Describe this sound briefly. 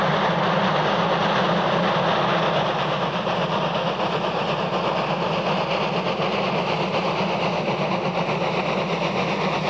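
DR class 44 three-cylinder steam freight locomotive working hard under a heavy load.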